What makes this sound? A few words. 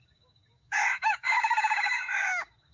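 rooster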